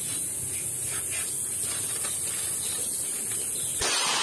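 A single Taurus G3 pistol shot about four seconds in: one sharp, loud report with a short ringing tail.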